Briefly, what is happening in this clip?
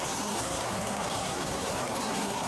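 Steady monsoon rain falling on trees and grass, an even hiss with fine scattered drop ticks.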